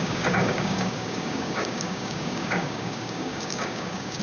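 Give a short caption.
Chemical paint stripper fizzing and crackling as old paint on a steel motorcycle frame tube blisters and lifts, a steady fine patter of tiny pops.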